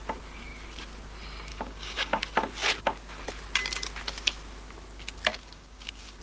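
Palette knife working thick oil paint on canvas: a run of short scrapes and taps, thickest in the middle of the stretch, over a steady low hum.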